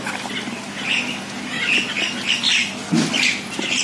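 A hand kneading raw mutton and potato pieces with spice paste and mustard oil on a steel plate, irregular wet squishing and rubbing, with one sharp knock about three seconds in.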